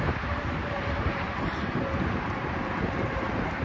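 Wind on a handheld microphone outdoors: a steady rushing noise with a fluttering low rumble.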